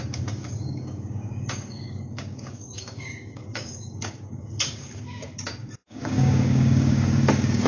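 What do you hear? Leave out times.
Short metal clicks and clinks of a hand wrench loosening the clutch-cover bolts on a Yamaha Sniper 150 engine, over a steady low hum.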